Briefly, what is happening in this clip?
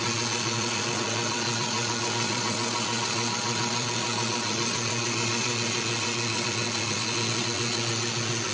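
A steady, unchanging hum with faint high tones above it.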